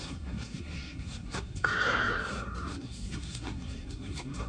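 Mostly near silence: a faint click about two seconds in, followed by a brief soft rubbing of a microfiber cloth wiping excess pivot lube off a folding knife's blade and handle.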